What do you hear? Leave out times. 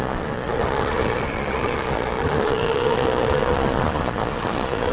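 Electric go-kart motor under way.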